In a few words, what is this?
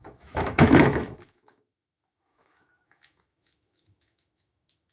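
plastic bricks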